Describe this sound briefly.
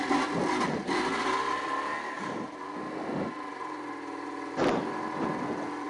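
A motorcycle being push-started, the rider sitting on it while it is shoved along.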